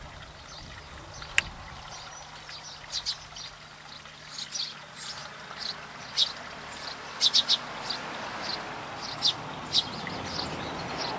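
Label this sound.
songbird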